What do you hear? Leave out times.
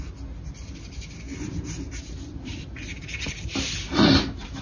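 Paintbrush strokes rubbing and scratching across watercolour paper, faint and irregular.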